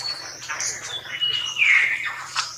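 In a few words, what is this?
animal calls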